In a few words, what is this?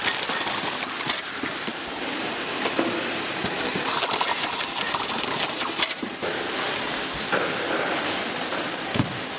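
factory machinery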